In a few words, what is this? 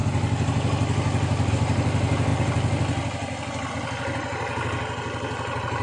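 scooter engine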